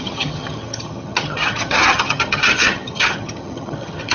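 Cream cheese tub being opened: its plastic and foil packaging rubbed and rustled in several short rasping bursts, then a single click near the end.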